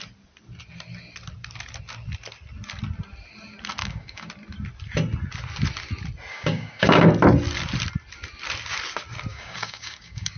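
Handling noise from a knife and gloved hands cutting and probing inside a dead bird's opened body on a black plastic bin bag: irregular small clicks, knocks and plastic rustling, with one louder burst about seven seconds in.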